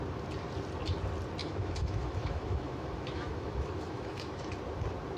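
Eating rice by hand from a bell-metal plate (kahi): irregular small clicks and taps as fingers mix the food against the metal, along with mouth sounds of chewing.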